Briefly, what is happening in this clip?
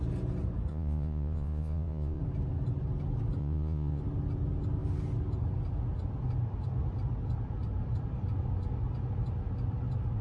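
Chevrolet 2500 pickup truck at highway speed, heard from inside the cab: steady engine drone mixed with road and wind noise, the engine note shifting pitch a few times.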